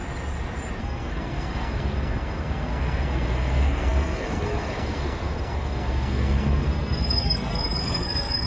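Road traffic: a steady low rumble of passing vehicles that swells about four and again about six and a half seconds in, with a thin high squeal near the end.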